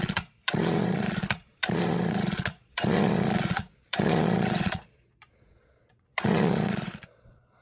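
Homelite 360 two-stroke chainsaw being cranked with its pull starter: six hard pulls, five in quick succession and a last one after a short pause, each turning the engine over for about a second without it catching. The saw has been flooding, and this is a test after its carburettor's metering lever spring was stretched.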